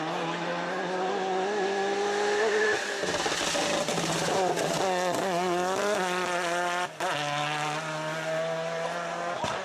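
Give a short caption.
Rally car engine at high revs through a corner: the note climbs, breaks up briefly with the gear changes and holds.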